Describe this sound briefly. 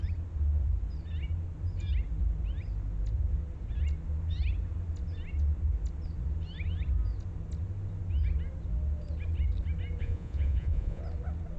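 Small birds chirping.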